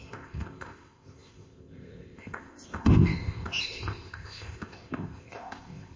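Table tennis rally: the ball clicking off the bats and the table at a quick, uneven rhythm, with one heavy thump about two and a half seconds in.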